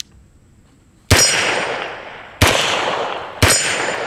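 Beretta M9 9mm pistol fired three times, roughly a second apart, each shot followed by a long ringing tail as steel targets ring. A short click comes just before the first shot.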